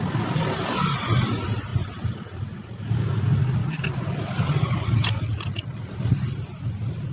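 A motor vehicle engine running steadily in the background, with a few light metal clicks from parts being handled between about three and a half and six and a half seconds in.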